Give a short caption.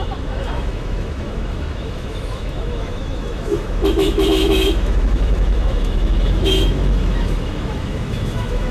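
Road traffic: a steady low engine rumble.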